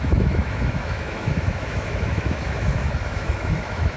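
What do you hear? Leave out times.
A 4x4 driving slowly over a rough, rocky track: a low rumble of engine and tyres with irregular knocks and jolts from the suspension.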